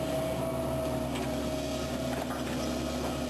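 Tracked hydraulic excavator working as it swings its boom: the engine runs steadily, with a steady high whine over its drone.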